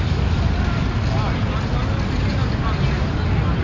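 Outdoor ambience: a steady low rumble with faint, indistinct voices in the distance.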